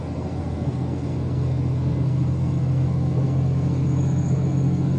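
Diesel train running, heard from inside the carriage: a steady low engine drone with track and running noise, growing louder about one and a half seconds in.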